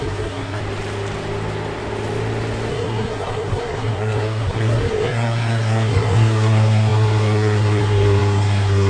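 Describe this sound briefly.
Centurion tank's Rolls-Royce Meteor V12 petrol engine running and getting louder as it approaches.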